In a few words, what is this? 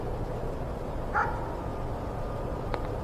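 dog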